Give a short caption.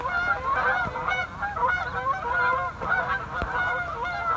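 A large flock of geese flying over, many birds honking at once in a dense, overlapping chorus.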